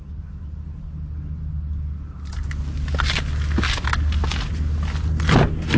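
Footsteps and movement, with rustling handling noise over a low steady rumble of wind on the microphone; a string of short knocks builds up partway through and one sharp knock comes near the end.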